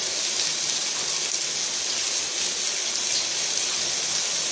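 Gola kebabs sizzling steadily as they shallow-fry in a thin layer of oil in a frying pan.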